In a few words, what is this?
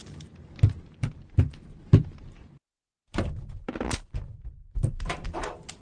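knocks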